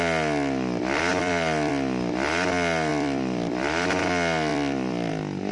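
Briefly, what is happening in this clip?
Yamaha R15's single-cylinder four-stroke engine revved repeatedly through a stainless SKR racing exhaust with no dB killer fitted: about six quick throttle blips, each rising sharply and falling back. The note is loud and noisy.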